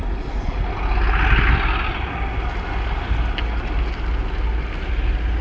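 Wind rumbling on the microphone over a steady low background rumble, with a brief hissing swell about a second in.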